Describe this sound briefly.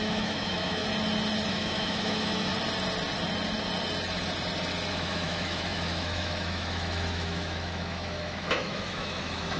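Hitachi hydraulic excavator's diesel engine running steadily under load while it digs and swings, with a hydraulic whine that shifts in pitch as the boom and arm move. There are several short sharp knocks from the working machine.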